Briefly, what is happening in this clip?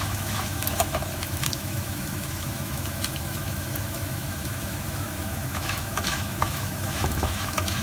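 Peanuts, chana dal and dried red chillies sizzling in hot oil in a nonstick pan while being stirred with a spoon, with scattered sharp clicks and scrapes as they are moved about.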